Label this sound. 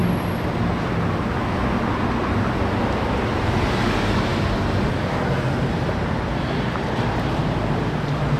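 traffic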